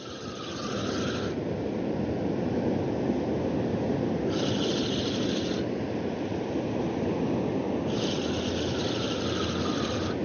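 A fishing reel cranked in three spells of about two seconds each, a fast whirring rattle, over the steady wash of surf. It is winding in a line weighed down with sargassum.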